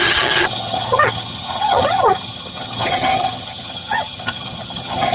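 Tap water running onto a sponge in a stainless steel sink, cut off abruptly less than a second in. Then several short, wavering high whines over a faint low hum, the longest a wobbling rise-and-fall about two seconds in.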